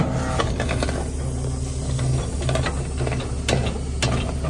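A tow truck's recovery gear is working: sharp mechanical clicks over a steady low hum and a drone that comes and goes.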